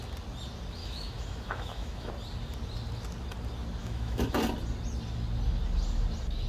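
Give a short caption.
Outdoor background noise: a steady low rumble with faint high chirps, likely small birds.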